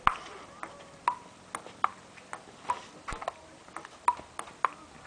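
Table tennis rally: a celluloid ball clicking back and forth off the paddles and a concrete table, about two hits a second, the table bounces ringing briefly with a ping.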